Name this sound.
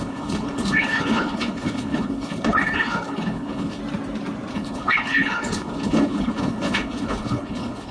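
cat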